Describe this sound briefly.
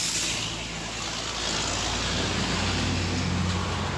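Road traffic passing close by: vehicle engines running with a steady low hum and an even rush of noise.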